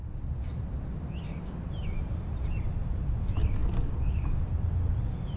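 A songbird calling repeatedly, short slurred notes that dip and rise, about one every two-thirds of a second, over a steady low rumble, with a few light ticks in between.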